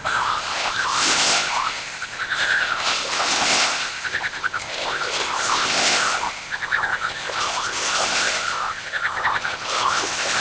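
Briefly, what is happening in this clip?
A chorus of frogs croaking continuously.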